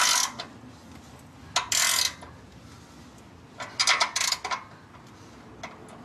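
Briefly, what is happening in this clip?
Socket ratchet clicking as a nut is tightened on the exhaust clamp where the crossover pipe meets the rear header: quick runs of clicks.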